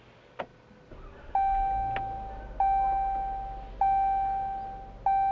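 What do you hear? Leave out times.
Jeep Cherokee Trailhawk started by push button and idling, heard from inside the cabin.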